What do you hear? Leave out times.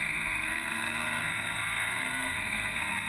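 Motorcycle running down a steep mountain road, heard from a camera on the bike with wind noise.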